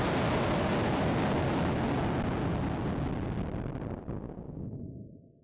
Sound effects > Other
(VOLUME WARNING!) Strange snare
Another strange sound made in FL Studio using fruity blood Overdrive Waveform is destroying physics